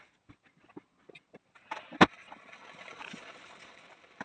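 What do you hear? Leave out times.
Hand-work sounds of a felt hat hood being pulled and pressed over a wooden hat block: rubbing and rustling.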